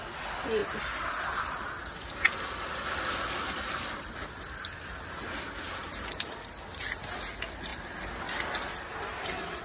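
Water from a garden hose spray nozzle spattering onto a car's paint, spoiler and rear glass during a rinse: a steady hiss of spray with scattered sharp ticks.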